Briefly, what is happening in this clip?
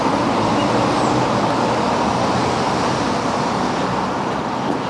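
Steady outdoor background noise of distant road traffic, slowly fading.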